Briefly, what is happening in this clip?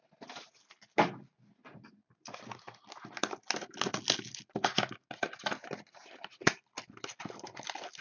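Wrapping on a box of baseball cards and its foil packs being torn open and crinkled, in irregular crackling spells with a few short pauses.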